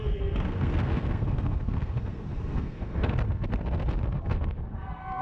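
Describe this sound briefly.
Wind buffeting the microphone over the rumble of a roller coaster train at speed.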